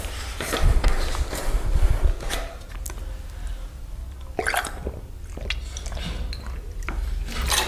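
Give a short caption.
A man drinking from a plastic bottle: the bottle handled, with swallowing and mouth sounds.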